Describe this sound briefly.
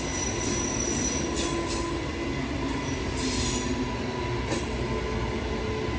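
Queensland Rail electric suburban train running past at close range: a steady rumble with a thin, even whine and high wheel squeal.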